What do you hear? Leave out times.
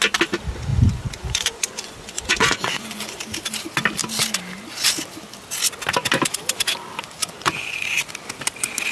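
Hand-peeling raw potatoes with small knives: irregular scraping and clicking of the blades through the skins, with a few sharper, louder clicks.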